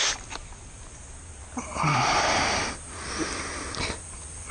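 A man's breathy, strained breaths of pain, twice: one about two seconds in, starting with a short low grunt, and another near the end. A fish hook's barb has gone deep into his finger.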